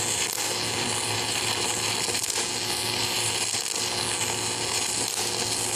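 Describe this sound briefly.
A 1000-amp stick-welding arc burning continuously on a 3/4-inch Cor-Met F25 electrode as a bead is dragged along: a steady, loud crackling hiss with a low hum underneath.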